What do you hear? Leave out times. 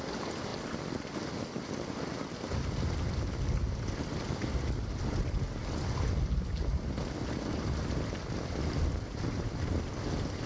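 Heavy rain pouring down steadily onto muddy ground and puddles.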